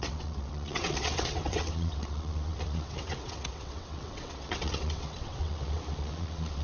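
Hummingbird hawk-moth's wings humming as it hovers at flowers, a low, faint buzz that swells and fades as it moves. A few faint clicks about a second in.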